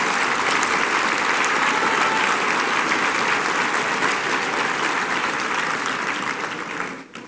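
Audience applauding: steady, even clapping that fades away about seven seconds in.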